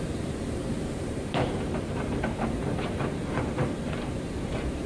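A sharp metallic click about one and a half seconds in, then a run of light, irregular clicks as a brass threaded fitting is set into the bung hole of a metal oil drum and turned by hand.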